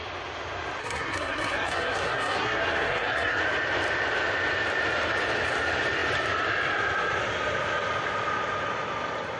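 Renfe Class 120 electric train passing at a distance: a rush of noise that swells and then slowly fades, with a high whine that drops slightly in pitch as it goes by.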